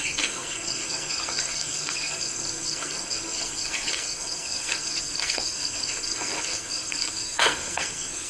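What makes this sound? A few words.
crickets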